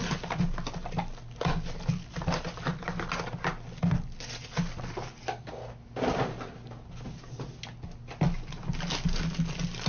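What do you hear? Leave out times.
Sports card boxes and foil card packs being handled on a table: irregular taps and clicks of cardboard boxes set down and stacked, with crinkling of pack wrappers.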